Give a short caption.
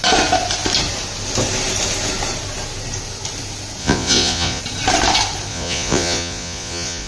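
Metal slotted spatula clinking and scraping against a frying pan and a steel bowl as fried kofta are lifted out of the oil and dropped into the bowl.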